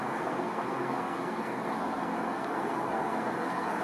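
Steady highway traffic noise: tyres and engines of vehicles going past.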